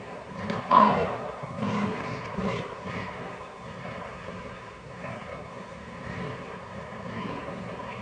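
Fallow deer buck groaning in the rut: a run of short, deep, belching grunts, about two a second, loudest about half a second in.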